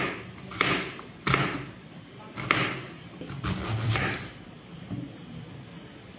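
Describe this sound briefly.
Knife chopping on a wooden cutting board.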